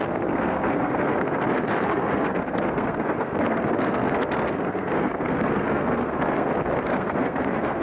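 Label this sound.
wind noise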